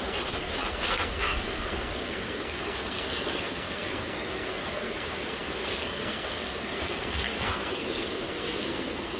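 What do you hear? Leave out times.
Kitchen knife cutting raw beef and fat on a wooden cutting board.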